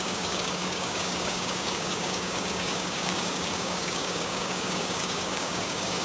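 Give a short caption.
Steady rain falling, an even hiss of many drops, with a continuous low tone held underneath it: the headphone 'frequency' track, a binaural-beat style tone.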